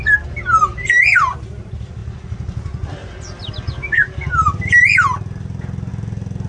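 Black-naped oriole calling twice, about three seconds apart: each call is a quick run of whistled notes falling in pitch, mixed with sharp rasping sweeps. A low engine rumble runs underneath, heavier in the second half.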